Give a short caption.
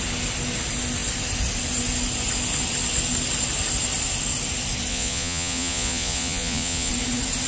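Steady hiss over an uneven low rumble: wind buffeting the microphone high on an open rooftop.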